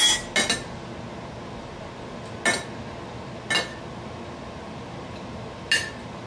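A metal utensil scraping and clinking against a ceramic plate while food is served: a longer ringing scrape near the start, then four separate short clinks spread through the rest.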